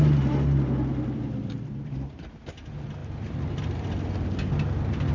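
Vintage touring car's engine running as it drives past close by, loudest about half a second in. It cuts off abruptly around two seconds in, giving way to a steady low street rumble with a few light clicks.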